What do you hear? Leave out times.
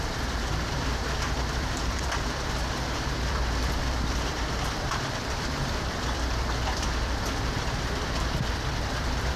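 Rain falling steadily in a thunderstorm, a dense even hiss with scattered sharp taps of drops striking close by.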